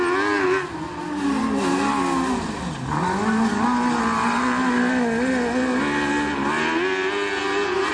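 Engine of a Piaggio Ape three-wheeler cross racer revving up and down as it races round a dirt course. The pitch drops sharply about three seconds in, then holds fairly steady before climbing again near the end.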